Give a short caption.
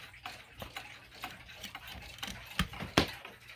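Several mechanical pendulum wall clocks ticking together, with a handful of louder clicks and knocks as the clock cases, a glass bezel and a wooden pendulum door, are handled.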